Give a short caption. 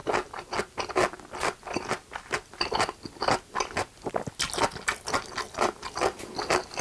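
Close-miked chewing: crunchy bites of a whole pickle chewed together with a mouthful of creamy carbonara spaghetti, a steady run of wet crunching clicks.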